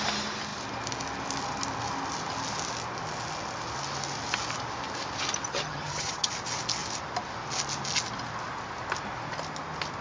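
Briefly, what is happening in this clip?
Small paint roller working wet bitumen blacking onto a steel narrowboat hull: a faint, sticky crackle of many small irregular clicks and squishes as the roller passes back and forth.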